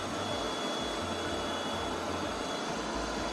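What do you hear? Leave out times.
Tikom G8000 Pro robot vacuum running in edge-cleaning mode on a hardwood floor: a steady motor drone with a faint high whine.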